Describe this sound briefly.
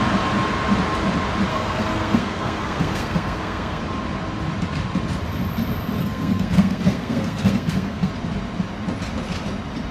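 A Class 66 diesel freight locomotive passes.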